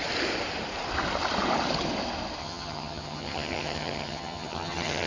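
Black Sea waves washing onto the shore, the surf swelling twice about four seconds apart.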